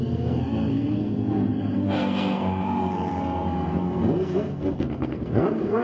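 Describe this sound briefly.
Autocross buggies of the 1600 cc class racing on a dirt track, their engines revving up and down.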